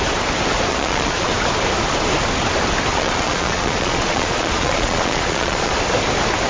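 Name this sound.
rushing noise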